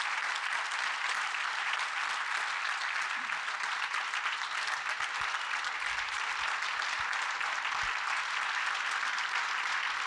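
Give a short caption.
A roomful of people applauding: a long, steady ovation of many hands clapping.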